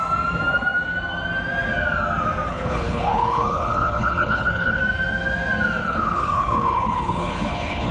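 Emergency vehicle siren in a slow wail, its pitch rising and falling through two full cycles, over the rumble of the escorted convoy's engines.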